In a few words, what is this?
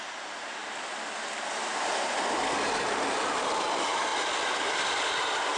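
train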